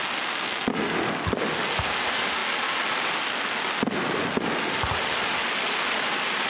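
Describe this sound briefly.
Aerial fireworks display.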